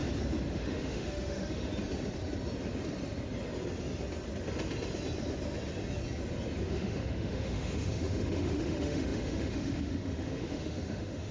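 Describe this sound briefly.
Norfolk Southern double-stack intermodal freight cars rolling steadily past, with a continuous low rumble of wheels on rail and clatter over the joints.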